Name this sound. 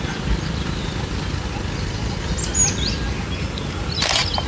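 birds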